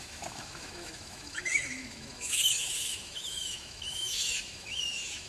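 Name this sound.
bird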